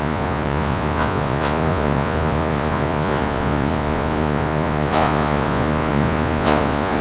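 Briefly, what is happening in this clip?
Steady road traffic noise, a continuous rumble and hiss.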